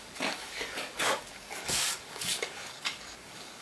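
A machinist vise on a plywood base being brought in and set down on a wooden workbench: a handful of short knocks and scrapes, the loudest about a second and two seconds in.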